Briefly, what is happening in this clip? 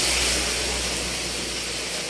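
A motor vehicle passing on the road.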